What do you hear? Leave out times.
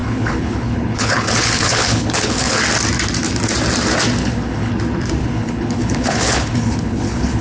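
Tissue paper rustling and crinkling as it is unfolded and pulled back inside a cardboard shoebox, in two spells of handling, after a soft knock as the box is set down.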